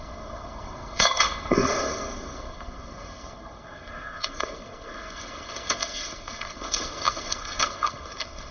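A Daystate Mk4 pre-charged air rifle fires a single shot about a second in, a short sharp crack, followed half a second later by a noisier burst that fades over about a second. Lighter scattered clicks and knocks follow later.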